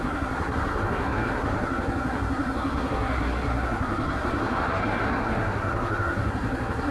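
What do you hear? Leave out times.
Yamaha XT600E's single-cylinder engine idling steadily, heard from the rider's position.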